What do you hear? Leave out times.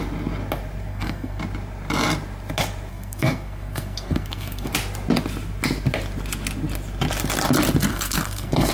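Plastic shrink-wrap being torn off a smartphone box and crinkled.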